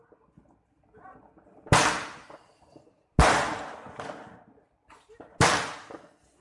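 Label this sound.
firework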